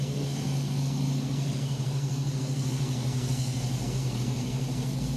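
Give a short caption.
Stand-on commercial lawn mower's engine running steadily at mowing speed while cutting grass, a constant loud hum that barely changes.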